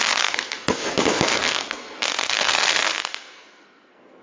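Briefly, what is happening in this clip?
Klasek Signature Range C2003SIG 200-shot, 30 mm (1.2-inch) compound firework cake firing its final shots.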